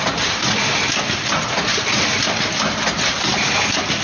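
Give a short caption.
Measuring-cup vertical bag packing machine running.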